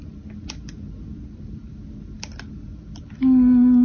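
A few light, separate clicks of TV remote-control buttons paging through an on-screen menu, over a low steady room hum. Near the end a woman gives one short, level-pitched hummed "mmm".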